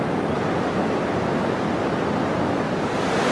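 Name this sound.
waterfall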